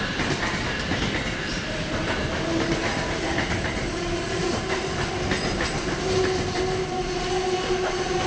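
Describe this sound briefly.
Amtrak passenger coaches rolling in along the platform and slowing to a stop, with wheel-on-rail rumble and clatter.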